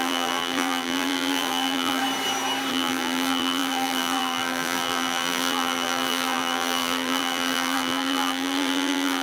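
Vacuum cleaner running steadily, its hose nozzle held against a dog's fur as the dog is vacuumed: a steady hum and a high whine over a rushing hiss.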